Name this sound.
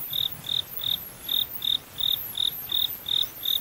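cricket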